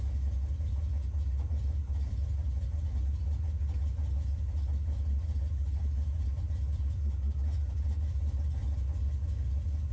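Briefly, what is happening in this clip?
Car engine idling steadily: a loud, deep rumble heard from inside the cabin.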